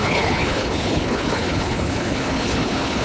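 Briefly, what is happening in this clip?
Wooden roller coaster train rolling slowly through the station, its wheels rumbling on the track.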